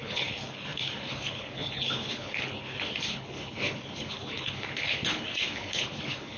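Rice and curry being mixed by hand on a steel plate and chewed with the mouth close to the microphone: soft wet squishes and irregular mouth smacks, faint, over a steady low hum.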